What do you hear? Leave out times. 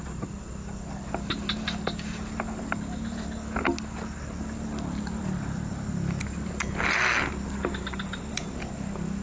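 A tegek fishing pole being handled and cast: scattered sharp clicks and knocks.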